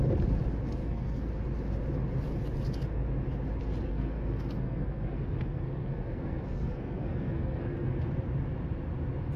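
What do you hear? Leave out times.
A car driving.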